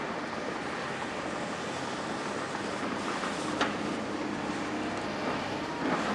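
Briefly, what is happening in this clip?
Tracked hydraulic excavators with their diesel engines running under load, with steady engine hum and repeated clanking and clattering of steel tracks and rock spoil as they dig and travel over the spoil.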